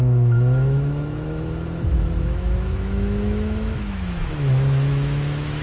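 A car engine revving as it accelerates. Its pitch climbs for about three seconds, falls sharply about four seconds in as at a gear change, then holds steady.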